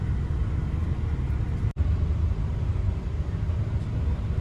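Steady low rumble with a faint hiss above it, cutting out for an instant about two seconds in.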